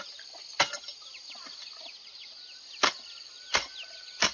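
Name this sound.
chopping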